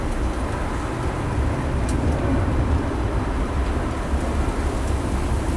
大園區後厝里, Taoyuan City - Next to the airport
Next to the airport, wind, take off
Zoom H2n MS+XY